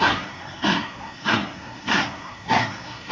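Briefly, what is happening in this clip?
Santa Fe 3751, a 4-8-4 steam locomotive, chuffing at low speed.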